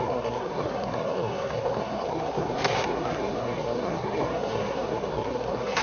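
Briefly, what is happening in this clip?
Man-made tornado exhibit's fan and fog machinery running with a loud, steady hum.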